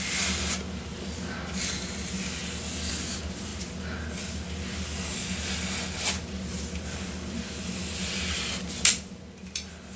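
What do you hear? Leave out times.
A comb drawn through long hair close to the microphone: repeated scratchy strokes and small clicks.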